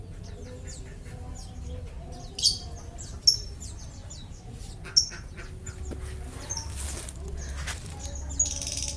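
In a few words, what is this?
lovebird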